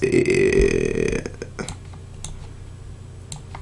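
A short, low vocal sound lasting about a second and a half, then a few faint separate clicks.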